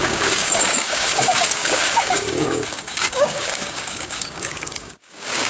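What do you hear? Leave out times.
Water splashing as spotted hyenas charge through shallow water at a red lechwe ram, with many short yelps and squeals from the animals.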